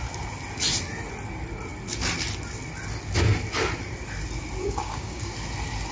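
Flour being poured into a saucepan of liquid: a few short soft hisses over near silence, with a dull knock about three seconds in.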